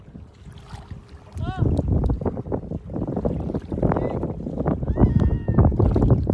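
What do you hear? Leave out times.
Wind buffeting the phone microphone over shallow sea water.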